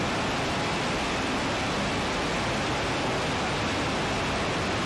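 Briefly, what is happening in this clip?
Loud, steady static-like hiss, even from low to high pitches and with no changes in it.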